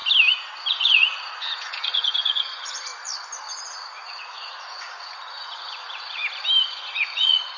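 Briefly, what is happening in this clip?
Several songbirds chirping and singing in a busy, overlapping chorus of short calls and trills, over a steady thin high tone and a soft hiss.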